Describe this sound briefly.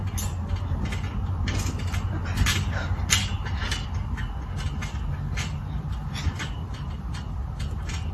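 Trampoline springs and frame creaking and clicking irregularly as a person moves on all fours across the mat, over a steady low hum.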